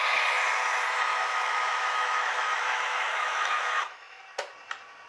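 A 1978 Nikko radio-controlled truck's small electric drive motor and gears whirring steadily as it drives, with a faint steady whine. The motor cuts off sharply about four seconds in, followed by two short clicks.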